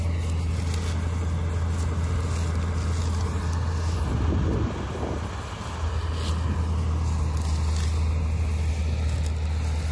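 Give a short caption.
Massey Ferguson 241 tractor's diesel engine running steadily under harvest work.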